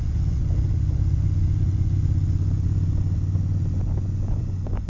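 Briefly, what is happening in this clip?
Motorcycle engine running under way, with wind buffeting the microphone.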